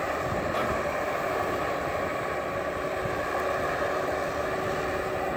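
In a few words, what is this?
forwarder engine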